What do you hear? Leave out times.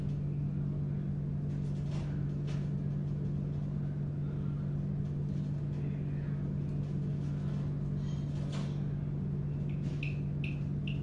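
A steady low hum, with scattered clicks and taps from an African grey parrot's beak working in its metal food bowl and on the cage.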